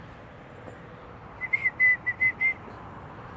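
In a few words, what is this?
whistling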